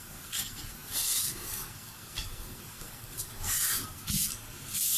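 A sheet of paper rustling and crinkling as it is folded and creased by hand, in several short bursts, with a soft thump against the table about four seconds in.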